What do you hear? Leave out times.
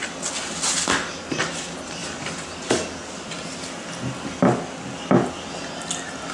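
Close-up eating sounds from a mukbang: chewing and mouth noises as a bite of tortilla is eaten, with scattered small clicks.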